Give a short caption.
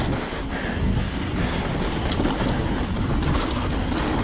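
Wind rushing over the camera microphone, mixed with mountain bike tyres rolling over rocky dirt trail on a fast descent. Scattered clicks and knocks come from the bike rattling over rough ground.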